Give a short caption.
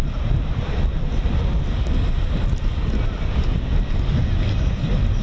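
Wind rumbling on the camera microphone over city street noise.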